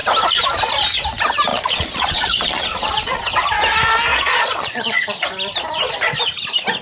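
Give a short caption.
A flock of chickens clucking, with chicks peeping among them, in many short overlapping calls throughout.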